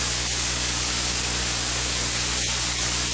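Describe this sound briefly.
Steady static hiss with a low electrical hum underneath, unchanging throughout: noise in the recording itself, with no other sound standing out.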